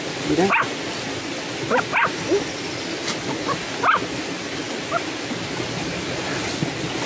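A dog wedged in a rock crevice gives a handful of short, high whining yelps over the first four seconds or so.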